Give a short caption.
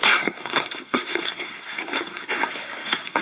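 Crinkling and small clicks from handling Pokémon trading cards and pack wrappers.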